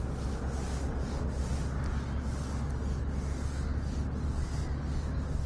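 A fishing pole being slowly shipped out, its sections sliding over the pole rests: a steady rubbing hiss with a low rumble under it, starting suddenly and running on without a break.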